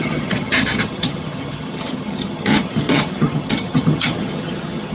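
Thin nylon mini cable tie being threaded and pulled tight by hand: a series of short scratchy rasps and clicks, between about one and four seconds in.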